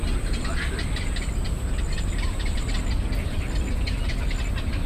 羅東林業文化園區, Luodong Township - birdsong
in the Park, Tourist, The sound of birdsong, Trains traveling through
28 July 2014, ~11:00